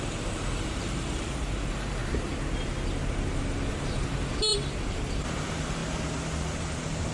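Motorcycle engine running steadily while riding in city traffic, with a short vehicle horn beep about four and a half seconds in.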